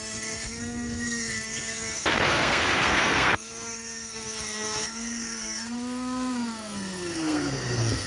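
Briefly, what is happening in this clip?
12 V 775 DC motor spinning an abrasive grinding disc. It runs with a steady whine whose pitch sags whenever steel is pressed against the wheel. Two loud spells of grinding hiss come as the steel bites into the disc.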